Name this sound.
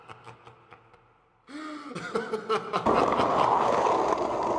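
skateboard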